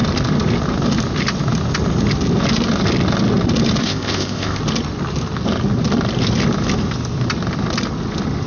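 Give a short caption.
Road noise inside a car's cabin while driving on a rough, wet dirt road: tyres on packed earth and gravel, with frequent small knocks and rattles and louder stretches a few times where the surface gets rougher.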